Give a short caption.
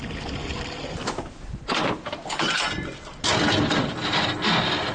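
Knocks and clatter on an aluminium boat's deck and bow.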